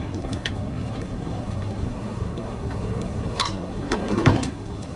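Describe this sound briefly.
Eggs sizzling on a flat-top griddle.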